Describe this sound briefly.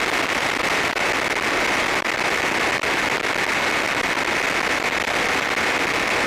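Hanuman ultralight in flight: steady engine and propeller noise mixed with rough wind rush on the microphone.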